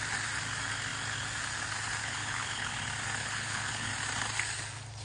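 Saker 4-inch cordless electric mini chainsaw running steadily as its chain cuts through a gum sapling trunk about 4 inches thick. There is a click near the end, and the saw's sound drops away about four and a half seconds in.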